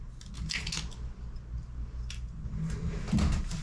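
Small clicks and rustles of a plastic shower-head wall mount and its peeled-off adhesive liner being handled, then a dull knock about three and a half seconds in.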